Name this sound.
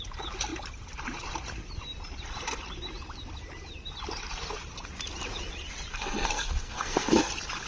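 wading water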